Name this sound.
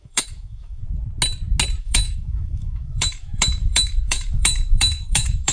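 hammer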